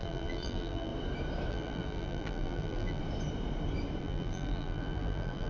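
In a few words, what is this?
train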